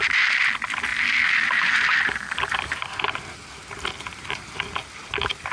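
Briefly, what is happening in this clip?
A large spinning reel being worked during a tuna fight.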